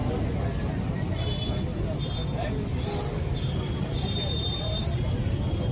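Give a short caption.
Indistinct talk among a group of people over a steady low rumble of road traffic.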